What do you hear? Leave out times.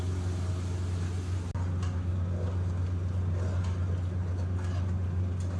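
Steady low hum of commercial kitchen equipment.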